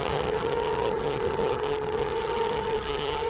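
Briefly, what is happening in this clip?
Brushless motors and propellers of a ZMR250 FPV racing quadcopter, heard from its onboard camera.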